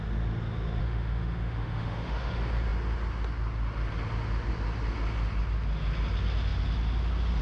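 Road traffic: a motor vehicle's engine running close by with a steady low hum, under a constant wash of traffic noise.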